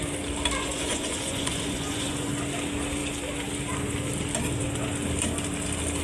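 Marinated chicken tandoori leg pieces sizzling steadily in oil in a nonstick frying pan as they brown over low heat. A few sharp clicks of metal tongs sound against the pieces and pan as they are turned, two of them clear near the end.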